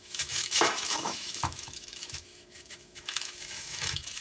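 Chef's knife cutting through a white onion and striking a wooden cutting board: a few sharp knocks in the first two seconds, the loudest about a second in, with faint scraping between.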